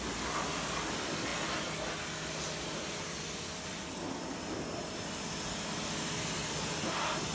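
Pressure washer spraying a jet of water into a car's engine bay: a loud, steady hissing spray with a steady low hum underneath.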